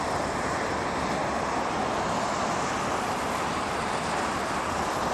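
Steady city road traffic noise, an even wash of sound with no distinct events standing out.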